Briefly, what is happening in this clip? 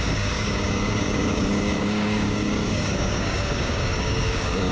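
2003 Honda CR125R's single-cylinder two-stroke engine revving up and falling back repeatedly.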